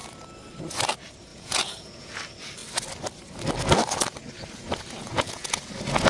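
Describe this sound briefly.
Plastic cling film pulled off a roll and stretched and pressed by hand around a clay pot, crinkling and crackling irregularly.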